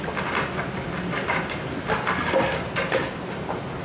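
Objects being handled while rummaging through a cupboard and tool case: irregular small clicks, knocks and light clatter.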